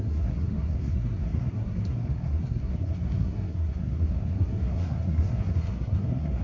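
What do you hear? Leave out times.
Boeing 787-8 jet engines heard from inside the cabin on the takeoff roll: a loud, steady rumble with a faint wavering whine above it as the airliner accelerates down the runway.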